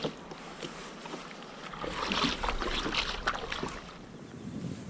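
Wet handling of a freshly caught bigfin reef squid on a plastic kayak deck: scattered clicks and knocks, with a rush of sloshing water about halfway through.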